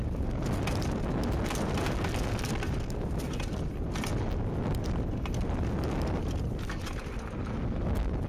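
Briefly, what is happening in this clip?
Mountain bike ridden over a rough dirt and gravel trail, heard from the rider's camera: continuous tyre and wind noise with the rattle and knocks of the bike over bumps.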